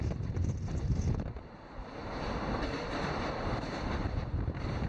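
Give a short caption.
Wind buffeting the microphone over the running noise of a moving passenger train, heard from an open coach door.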